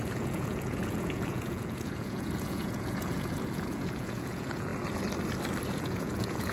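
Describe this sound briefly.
Thick curry of river snails and bamboo shoot bubbling and popping in a pot as it cooks, stirred with a spoon.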